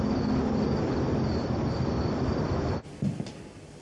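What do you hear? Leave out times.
Crickets chirping at night, a pulsing high trill over a steady hiss, as outdoor ambience.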